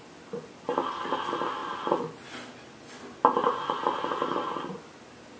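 Hookah water bubbling in the base as smoke is drawn through the hose, in two draws of about a second and a half each.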